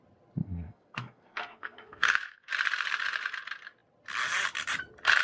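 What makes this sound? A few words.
toy mechanism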